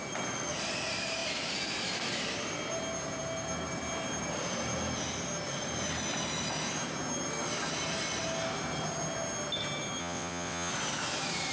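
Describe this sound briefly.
Metal-on-metal squealing at a guillotine paper cutter during knife installation.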